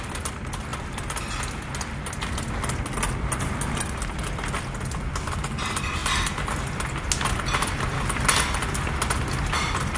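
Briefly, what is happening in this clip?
Heavy rain in a gusting windstorm: a steady rush of rain and wind with many irregular sharp taps of drops striking the window and nearby surfaces.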